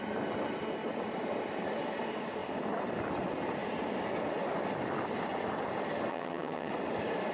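Container freight train wagons passing close by along the platform, loaded and empty intermodal flats, their wheels making a steady, loud rumble on the rails.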